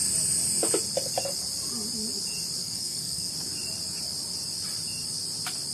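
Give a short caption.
A steady, high-pitched chorus of insects shrilling without pause.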